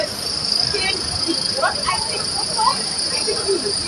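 A steady high-pitched whine, with faint scattered voices underneath.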